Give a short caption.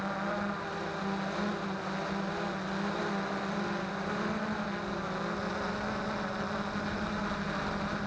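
Freex Skyview quadcopter's electric motors and propellers buzzing steadily in flight, heard close up from on board.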